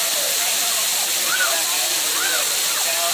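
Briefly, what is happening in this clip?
Water from an overhead fountain curtain falling steadily onto stone paving, a loud, even hiss.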